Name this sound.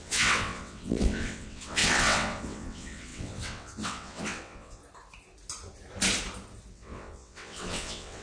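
footsteps in water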